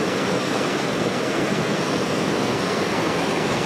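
Steady rushing of river water over rocks, an even hiss with no breaks or changes.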